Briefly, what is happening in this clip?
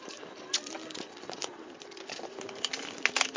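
Plastic cling wrap crinkling and crackling as it is handled and stretched over a plastic tub.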